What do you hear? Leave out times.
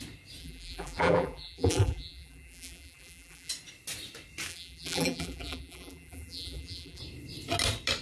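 Irregular metal clinks and knocks from a homemade welded pulley puller and a steel bar, being fitted and worked to pull the pulley off a washing-machine motor.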